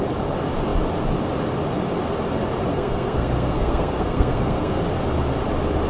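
Steady rushing background noise with a faint low hum, with no distinct knocks or clicks.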